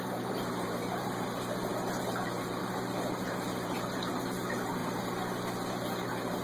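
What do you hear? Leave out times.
Steady rush of water circulating in a saltwater stock-tank pond, with a low, even hum underneath.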